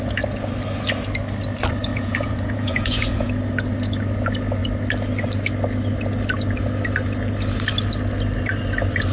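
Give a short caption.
Small stream of water trickling and dripping over moss and rock in a paludarium, a scatter of many tiny drips over a steady low hum.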